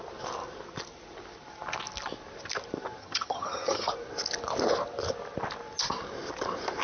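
Close-miked eating sounds: chewing and wet mouth noises as a boy eats panta bhat, watery soaked rice, by hand. A sharp click a little over five and a half seconds in is the loudest sound.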